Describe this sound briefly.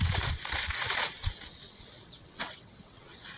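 Rustling and crackling of a bundle of leafy plant stems being gathered up and handled.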